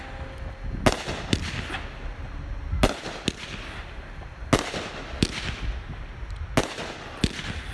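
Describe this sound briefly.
Aerial fireworks going off in quick succession.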